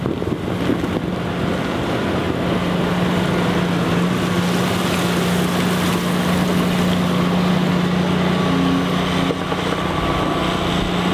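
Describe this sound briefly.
Cat 163H motor grader's diesel engine running steadily under load as the grader drives past, with its blades scraping solid ice and compacted snow off the road.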